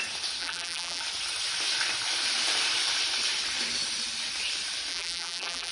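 Green chillies sizzling in hot oil with tempering spices in a kadai: a steady frying hiss that eases slightly toward the end. A silicone spatula stirs them, with a couple of light knocks in the second half.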